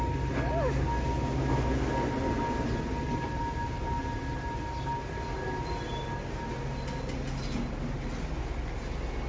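Diesel light-rail train running past close by as it pulls into the station: a steady low engine drone under two steady high whining tones, which stop about three-quarters of the way through.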